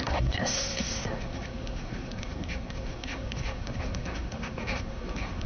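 Caran d'Ache Luminance coloured pencil writing on sketchbook paper: one brief, louder scratchy stroke about half a second in, then faint light strokes. A short hummed voice sound comes right at the start.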